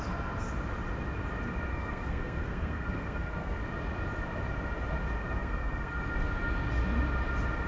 Keibelstraße, Berlin, Deutschland - downtown residential area
short walk, evening in late summer, still warm, it's dark, a short walk in Keibelstr., downtown residential area, almost no people on the street, emptyness in concrete, distant traffic hum, ventilations
(Sony PCM D50, Primo EM172)
9 September 2021, 21:30